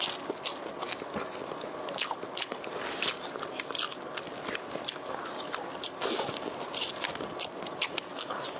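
Close-miked chewing of french fries: wet mouth clicks, smacks and crackles all through, with no break.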